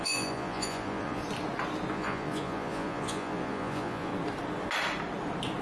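A metal spoon clinks against a small glass bowl with a brief ring, followed by a few light ticks, then a louder knock of glassware set down on a table a little past four and a half seconds in.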